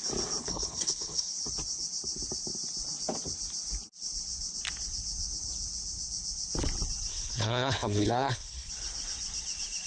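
Steady, high-pitched insect chorus, a continuous rapid pulsing trill. A man's voice breaks in briefly about seven and a half seconds in.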